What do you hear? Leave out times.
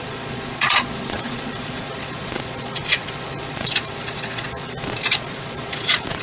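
Scattered light clicks and taps of hand tools and metal fittings being handled on a go-kart frame, about seven in all.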